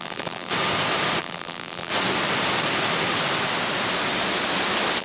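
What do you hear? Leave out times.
Water spraying and raining down inside a cooling tower: a loud, steady hiss of falling water.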